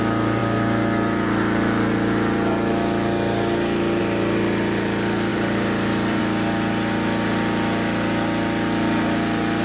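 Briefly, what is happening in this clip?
Petrol-engined hot-air balloon inflator fan running steadily at a constant speed.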